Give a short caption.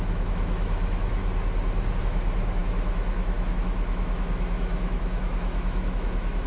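Steady engine drone of farm machinery running at a constant speed, with a fast, even throb and no change in pitch or level.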